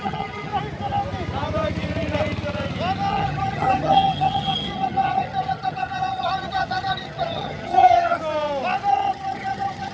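Men's raised voices speaking and calling out over a steady low rumble of road traffic.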